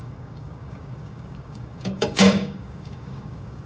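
Outlet nipple of a Watts QT-101 closet carrier pushed through the wall plate into the carrier body, with one short clunk about two and a half seconds in as it seats.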